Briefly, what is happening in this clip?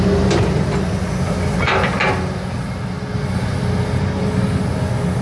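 Diesel hydraulic crawler excavators digging a wet ditch: engines running, with repeated clanks and knocks as the buckets bite and dump soil.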